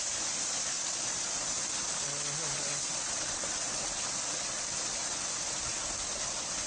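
Natural spring water gushing steadily from a spout and splashing down onto a person sitting beneath it and into a shallow rocky pool.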